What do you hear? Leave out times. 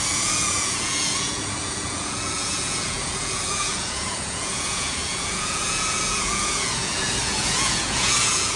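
Small FPV quadcopter drone's motors and propellers whining, the pitch wavering up and down as the throttle changes, over a steady low rumble.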